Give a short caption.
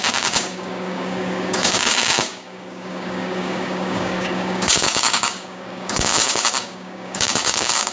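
Wire-feed (MIG) welder tack-welding thin sheet-steel patch panel pieces together.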